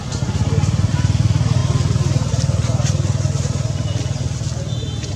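A motor vehicle's engine running low and steady, growing louder about half a second in and slowly fading again, as a vehicle passes.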